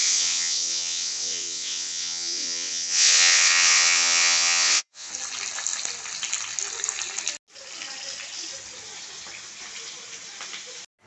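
Steady hissing in several short clips that cut off abruptly, loudest about two and a half to four and a half seconds in. In the middle clip, onion and capsicum pieces fry in a pan with a sizzle and many small crackles.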